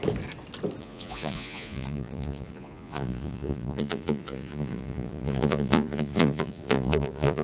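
A run of sharp clicks and knocks on a fibreglass skiff deck as an angler handles rod and gear while fighting a hooked redfish, coming thicker from about two and a half seconds in, over water lapping at the hull and wind on the microphone.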